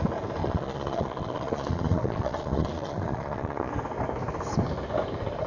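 Outdoor noise beside a railway line: a steady low rumble with scattered small knocks and faint distant voices.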